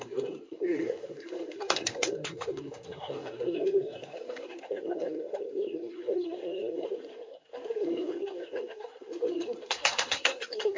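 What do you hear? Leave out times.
A flock of domestic pigeons cooing without a break, many birds overlapping in a low warbling drone.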